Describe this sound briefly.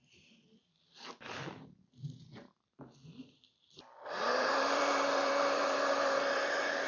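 A plastic spreader scraping and rasping in short strokes as resin is worked over carbon fiber fabric on a glass plate.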